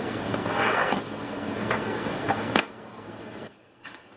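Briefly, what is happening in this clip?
Metal bread-loaf tins knocking and clanking as they are handled out of a deck oven, over a steady bakery background noise.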